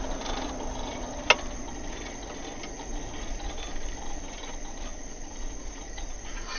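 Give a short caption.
Steady high insect chirring, with a low hum beneath.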